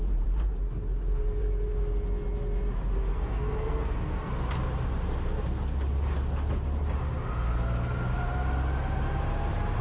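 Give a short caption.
Mercedes-Benz Unimog U 1000's six-cylinder diesel engine heard from inside the cab while driving, a heavy low rumble whose pitch rises and falls as it pulls and eases off.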